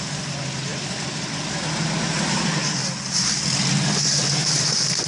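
A Blazer's 454 big-block V8 runs at low revs while the truck crawls over boulders. From about halfway a hiss and a run of sharp knocks and scrapes join in as the truck tips over onto its side against the rocks.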